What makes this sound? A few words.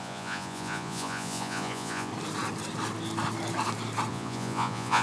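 dog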